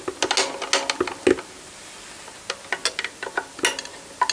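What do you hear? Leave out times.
Small metallic clicks and taps of a screwdriver and loose metal parts working inside the opened mechanism of a Bolex M8 8mm film projector: a few scattered clicks.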